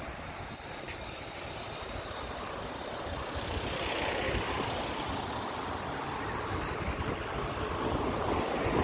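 Wind buffeting the microphone over a rush of road noise that swells about three and a half seconds in.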